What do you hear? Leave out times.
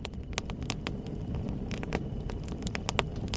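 Wood fire burning: a steady low rumble of flame with frequent, irregular sharp crackles and pops from the burning wood.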